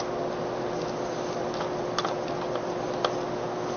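Screwdriver tightening the silver terminal screw of a duplex outlet down onto a hooked white neutral wire: a few faint, scattered small metal clicks.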